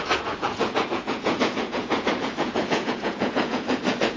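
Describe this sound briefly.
Steam locomotive approaching with a rapid, steady chuff of exhaust beats as it hauls its train past.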